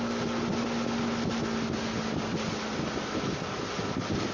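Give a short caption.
A small motorboat's engine running at a steady cruising pitch, with repeated slaps of the hull on the chop and wind on the microphone.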